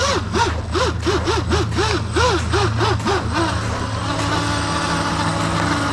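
Twin brushless motors of an RC mini catamaran speed boat running at speed: the whine rises and falls repeatedly, about three times a second, then holds steady for a few seconds and cuts off near the end.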